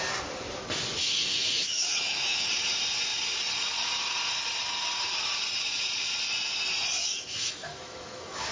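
Tongtai GT-630 five-axis machining center changing tools: short bursts of air and mechanism noise, then a steady air hiss with a thin high whine for about five seconds that cuts off suddenly, and one more short burst near the end.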